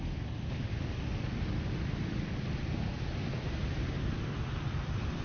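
Large tiered water fountain splashing steadily, an even rushing hiss.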